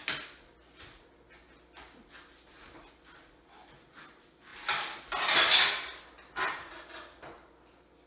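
A large knife cutting a whole watermelon in half on a kitchen counter: a series of knocks and scrapes of the blade and melon against the counter, with a longer, louder noisy stretch about four and a half seconds in as the blade is worked through the rind.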